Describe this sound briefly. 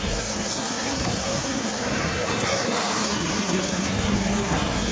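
Boeing 737-300 freighter's CFM56-3 turbofan engines at takeoff thrust during the takeoff roll: a loud, steady jet noise with a deep rumble underneath.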